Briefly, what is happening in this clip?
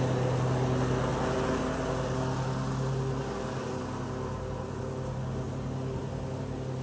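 Lawn mower engine running at a steady pitch, swelling and dipping slightly in loudness.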